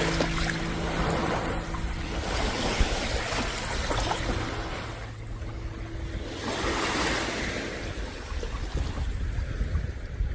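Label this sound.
waves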